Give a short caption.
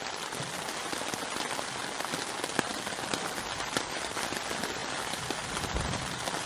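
Steady rain falling on a tarp tent roof, heard from inside the tent, with a dense scatter of separate drop hits.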